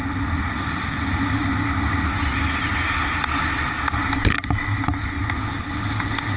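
Wind rushing steadily over a GoPro microphone during a fast speed-flying glide, with a low buffeting rumble. In the second half come several sharp knocks, the loudest a quick cluster about four and a half seconds in.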